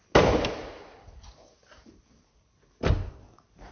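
Car door of a Mercedes-AMG GT43 4-door coupé shut with a heavy thud about a third of a second in, echoing in a large hall. A second similar thud follows about three seconds in.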